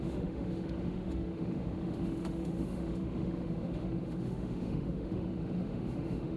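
Airbus A320 jet engines running at taxi power, heard inside the cabin: a steady drone with a low, even hum and no change in level.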